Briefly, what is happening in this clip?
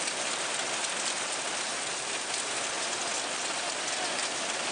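Old Cicoria belt-driven threshing machine running steadily at full working speed: a dense, even mechanical clatter and rush, with a faint steady hum underneath.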